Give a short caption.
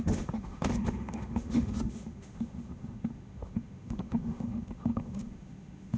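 Camera handling noise: irregular bumps, clicks and rubbing as the camera is picked up, turned around and repositioned by hand.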